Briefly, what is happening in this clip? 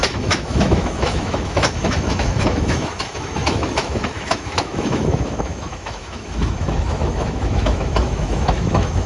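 Riding noise of a narrow-gauge East Broad Top train car rolling along the track: a steady rumble with many sharp clicks of the wheels over the rail, and a thin high tone throughout.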